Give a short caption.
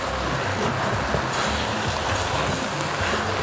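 Vermicelli and vegetables frying in a pot, stirred with a silicone spatula: a steady, even sizzle.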